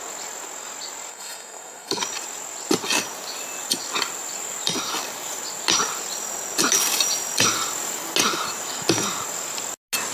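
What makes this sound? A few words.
spade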